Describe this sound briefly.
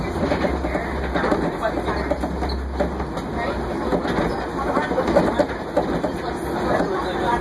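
Crown Supercoach Series 2 school bus on the move, heard from inside the cabin: engine and drivetrain running.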